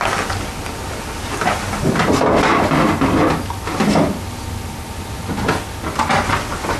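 Carded action figures, cardboard backing cards with plastic bubbles, handled and set on and taken from a wooden display shelf: scattered short rustles, scrapes and knocks.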